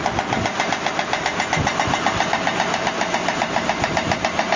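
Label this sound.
hydraulic breaker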